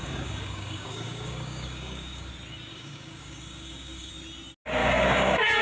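Engines of a loaded dump truck and a car labouring up a steep hill, a steady low drone. After an abrupt cut about four and a half seconds in, a minibus passes loudly close by, with a blaring horn tone near the end.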